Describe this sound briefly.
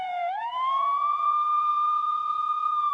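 Police siren wailing.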